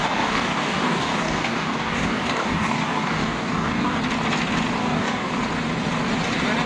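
Automatic reversible concrete batching plant running: a loud, steady machine noise with a constant low hum from its conveyor and drum mixer drives. A voice is heard briefly near the end.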